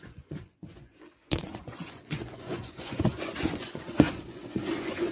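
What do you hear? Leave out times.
Cardboard boxes being handled and shifted about.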